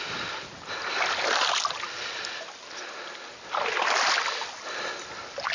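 Bare feet wading through shallow river water: a splashing slosh with each slow stride, three strides about two seconds apart.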